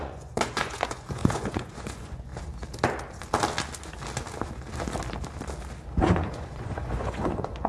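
Crunchy dyed blocks cracking and crumbling as they are crushed in bare hands, in irregular crunches, with the loudest about three and six seconds in.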